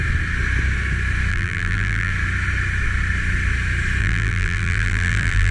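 Can-Am ATV engine running steadily as the quad rides along, heard from a camera mounted on the handlebars.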